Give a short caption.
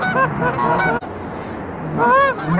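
Canada geese honking.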